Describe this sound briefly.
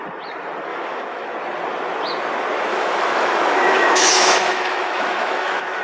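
City street traffic noise from a heavy vehicle, growing louder.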